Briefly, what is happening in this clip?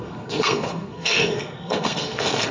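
Small trowel scraping through a loose sand bed on a concrete base: a series of short, irregular scrapes and knocks.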